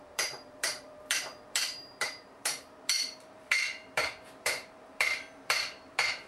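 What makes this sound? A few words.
hammer on anvil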